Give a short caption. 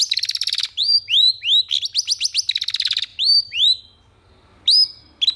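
Long-tailed shrike (cendet) singing in full voice: loud phrases of fast, harsh chattering trills mixed with sharp downslurred notes.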